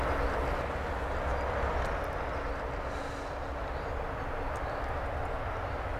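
Steady outdoor background rumble of distant traffic, an even low noise with a faint hum, changing slightly in tone near the end.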